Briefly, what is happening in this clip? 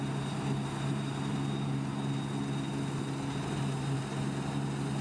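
Deutz-Fahr 5690 HTS combine harvester running steadily while harvesting and unloading grain through its auger, with a John Deere 6215R tractor running alongside at the same pace. The engines and machinery make a steady hum with a faint high whine over it.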